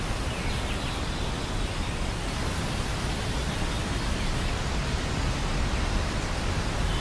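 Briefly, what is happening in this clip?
Wind over a grain field: a steady, even rustling hiss with a low rumble of wind on the microphone.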